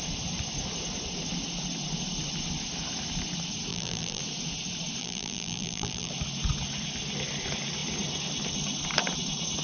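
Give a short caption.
Insects droning in one steady high-pitched tone.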